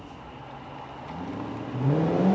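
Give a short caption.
Dodge Charger Pursuit's 5.7 Hemi V8 through Classic Muffler Power Stick mufflers with no resonators, accelerating hard several times with the engine pitch climbing and dropping between.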